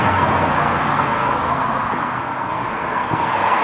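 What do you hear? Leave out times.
A stream of cars driving past one after another at cruising speed: a steady rush of tyre and road noise with engine notes that rise and fade as each car goes by.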